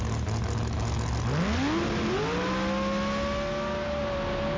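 Car engine idling low, then revving up about a second in, climbing in two steps and holding at high revs until near the end, over a steady rushing noise.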